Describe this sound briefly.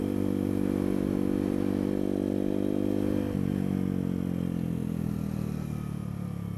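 Sinnis Blade trail motorcycle's engine running as the bike is ridden along, heard from the rider's helmet.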